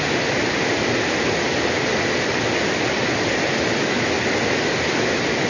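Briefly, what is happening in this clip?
Steady rush of a fast-flowing, muddy river running over rocks.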